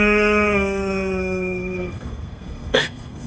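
A person's long, drawn-out wail of dismay over a ruined processor, falling slightly in pitch and breaking off about one and a half seconds in. A short, sharp sob-like gasp follows about two and a half seconds in.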